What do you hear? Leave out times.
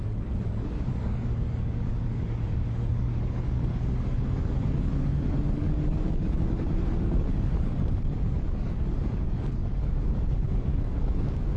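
Kawasaki ZX-14R's inline-four engine running at road speed.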